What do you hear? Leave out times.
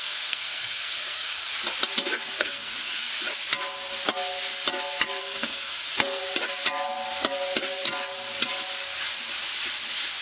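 Pork, shallots and chilies sizzling steadily in a hot wok while a metal spatula stirs, scraping and clanking against the wok again and again, each strike ringing briefly.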